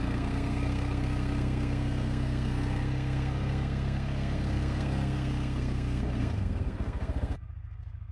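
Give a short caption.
CFMoto CForce 520L ATV's single-cylinder engine running under load while plowing snow, its pitch rising and falling with the throttle several times.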